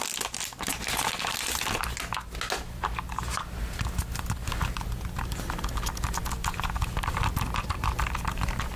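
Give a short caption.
Plastic snack packet crinkling as it is squeezed and rubbed between the fingers, a dense crackle.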